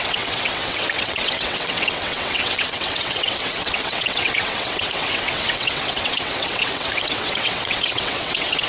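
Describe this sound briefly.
Running water.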